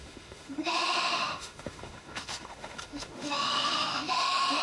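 Zwartbles lambs bleating at bottle-feeding time: one bleat about half a second in, then two more back to back near the end, the last wavering up and down in pitch.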